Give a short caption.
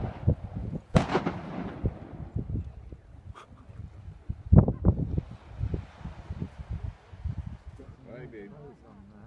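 A string of sharp bangs like blank gunfire, irregular and several with a trailing echo.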